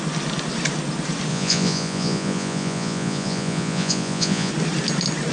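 Fishing reel being cranked to wind line onto its spool: a faint steady whir with scattered light clicks.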